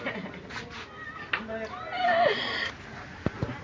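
A mourner wailing and sobbing in grief, the cries bending up and down in pitch, loudest about two seconds in.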